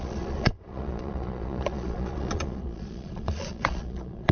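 Low steady rumble of a car and car-wash machinery heard from inside the cabin, with a faint hiss that comes and goes. Three sharp clicks cut through it, the loudest about half a second in and two more near the end.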